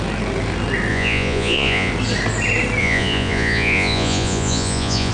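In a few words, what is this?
bird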